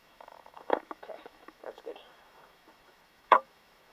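Handling noises around a cardboard box: light taps and rustles, a knock about a second in, and one sharp, loud knock about three and a half seconds in.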